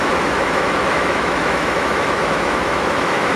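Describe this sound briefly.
C58 steam locomotive standing in steam, hissing steadily with faint steady tones beneath.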